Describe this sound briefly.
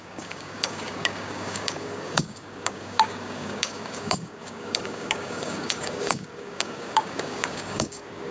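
Table tennis ball in a long, unbroken rally.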